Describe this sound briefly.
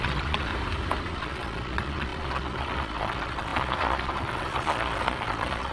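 A vehicle moving slowly on a gravel road: a low rumble and a steady hum, with scattered crackling of gravel under the tyres.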